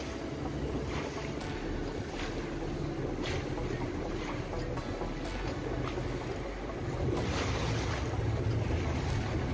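A small boat's motor running under way, with water rushing past the hull and wind buffeting the microphone; it grows louder about seven seconds in.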